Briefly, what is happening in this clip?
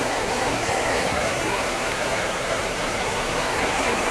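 Steady rush of fast, churning water flowing out below a hydroelectric dam's powerhouse and spillway, a continuous even roar with no breaks.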